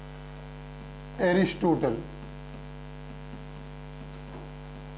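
Steady electrical mains hum, a stack of even tones that runs unchanged, with a man's voice speaking briefly about one and a half seconds in. A few faint light ticks follow.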